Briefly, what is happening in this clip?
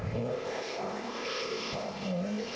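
BMW E30 M3 rally car's four-cylinder engine revving hard, its note rising and falling through the gears.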